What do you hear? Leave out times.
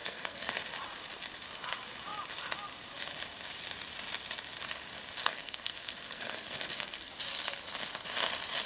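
Duck meat sizzling in its own rendered fat on a hot grill or pan: a steady frying hiss with scattered pops and crackles.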